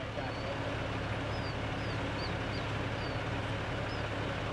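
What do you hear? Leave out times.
Steady low drone of idling engines.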